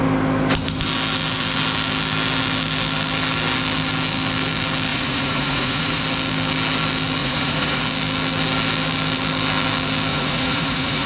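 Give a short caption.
Steady machine hum with a few light knocks as the welding gun is set on the steel pipe.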